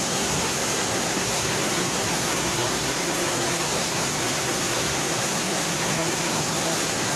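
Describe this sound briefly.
Wind rushing over the microphone of a moving motorcycle.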